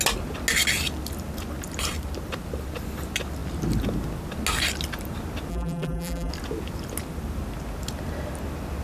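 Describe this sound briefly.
Close-up eating of Samyang spicy noodles: chewing and slurping, with a metal fork clicking and scraping against an aluminium pot, and a few louder slurps.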